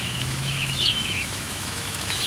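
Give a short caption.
Many small birds chirping in quick, high calls over a steady background of rain.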